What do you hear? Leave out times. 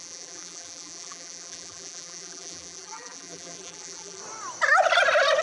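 Turkey gobbling.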